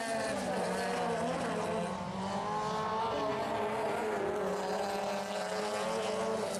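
Several race cars' engines running hard, their notes rising and falling as the cars accelerate, lift and change gear.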